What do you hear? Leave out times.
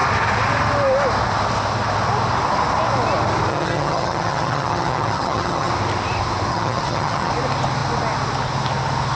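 Indistinct, distant voices of soccer players and people on the sideline calling across an open field, with no clear words, over a steady low hum.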